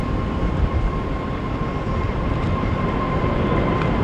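Motorboat engine running steadily, a low rumble with a constant high whine over it.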